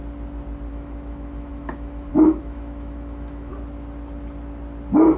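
A dog barking twice, about three seconds apart, with a fainter bark just before, over a steady low hum.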